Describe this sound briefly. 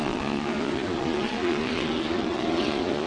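Offshore racing catamaran's engines running at speed as it passes, a steady drone.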